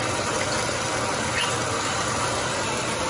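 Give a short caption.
Tap water pouring from a waterfall faucet into a filling bathtub, a steady rush that grows slightly louder.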